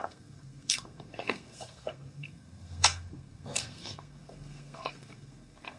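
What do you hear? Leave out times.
Close-miked mouth sounds of a person eating a chicken and mushroom sandwich: wet chewing smacks and clicks throughout.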